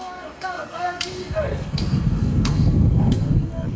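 Sharp metal clinks and knocks from climbing hardware and a metal platform frame being handled on a rock face, about one every half second to second. There are short arching calls in the first two seconds, and a low rumbling noise in the second half.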